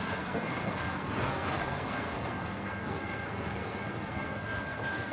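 Double-stack container well cars of a freight train rolling past: a steady rumble of steel wheels on rail, with a few faint clicks and a steady high whine running under it.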